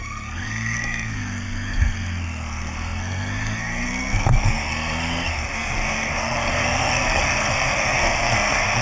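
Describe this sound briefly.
Triumph Tiger motorcycle engine rising in pitch as the bike accelerates, with wind rush on the camera growing louder as speed builds.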